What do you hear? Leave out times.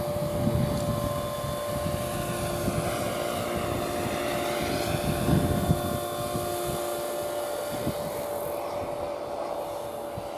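Radio-controlled 450-size AS350 Squirrel scale helicopter flying, with the steady high whine of its motor and rotor shifting in tone as it moves back and forth past the microphone.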